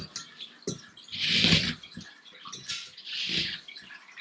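A propane backpacking stove burner being lit: a few faint igniter clicks and two short rushes of hissing gas, about two seconds apart.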